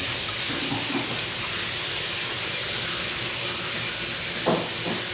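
Steady background hiss, with a faint short sound near the end.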